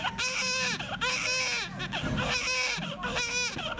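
Newborn baby crying in a run of short wails, one after another.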